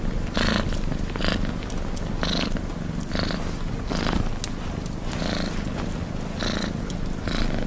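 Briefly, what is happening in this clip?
Domestic cat purring steadily.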